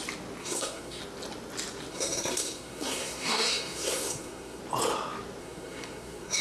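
Eating sounds: chewing and slurping from a soup bowl of Thai hot pot, in several short bursts. There are a couple of light clinks of utensils on dishes, one about halfway through and one near the end.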